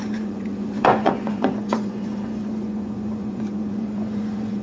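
Stainless steel cocktail shaker being handled. There is a sharp metal clink about a second in, followed by three lighter clicks, and a couple more clicks near the end.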